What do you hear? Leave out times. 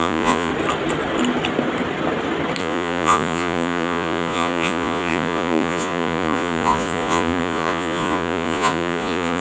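Slate pencil bitten and chewed close to the microphone: scattered sharp crunches and crackles, irregularly spaced, over a steady hiss.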